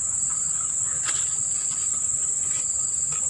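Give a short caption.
Insects keeping up a steady, high-pitched chorus, with a fainter lower tone underneath and a few faint clicks.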